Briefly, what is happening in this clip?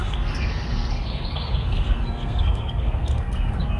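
Small birds chirping repeatedly in short calls over a steady low rumble of outdoor noise, with a few faint clicks.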